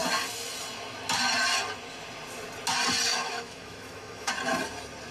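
A ladle scraping around a large metal cooking pot while a thick okra-and-egg fry is stirred, one short scrape roughly every second and a half.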